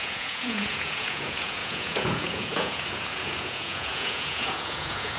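Sliced onions sizzling in hot oil in a wok while being stirred with a spatula, a steady frying crackle, with two sharper knocks about halfway through.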